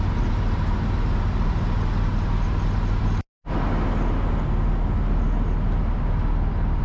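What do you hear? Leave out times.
Older pickup truck driving at road speed, heard from inside the cab: a steady low engine drone under road and tyre noise.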